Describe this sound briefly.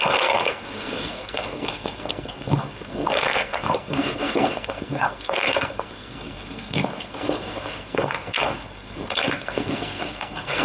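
French bulldog eating dry kibble from a plastic slow-feeder bowl: irregular crunching and pellets clattering against the plastic as it noses them out from between the bowl's raised knobs.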